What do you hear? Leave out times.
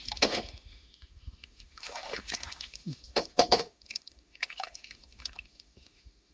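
Shallow muddy water splashing and sloshing in irregular bursts as a hand moves through it gathering clams, with a few sharp clicks.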